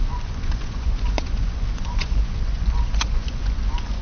22:09 Berlin, Königsheide, Teich - pond ambience
Deutschland, 17 April 2021